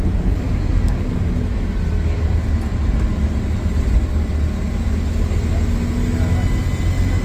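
Scania K230UB single-decker bus's diesel engine running as the bus drives: a steady low drone, with faint engine tones rising gently in pitch through the middle.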